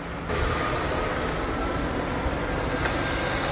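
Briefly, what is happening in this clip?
Construction-site machinery running with a steady, even drone, broken by three short, sharp metallic clanks.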